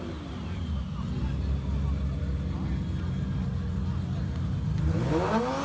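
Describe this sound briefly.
Race-car engines revving hard, rising and falling in pitch again and again, as a 2JZ inline-six-swapped Nissan 240SX spins its rear tyres in a burnout.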